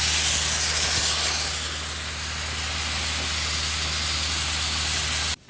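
Sandblaster nozzle blasting abrasive at a riveted metal boat hull, stripping its paint: a loud, steady hiss with a steady low hum beneath it, cutting off abruptly near the end.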